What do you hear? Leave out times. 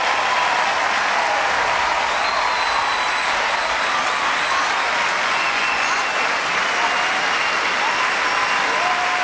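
Large theatre audience applauding, a steady sustained ovation.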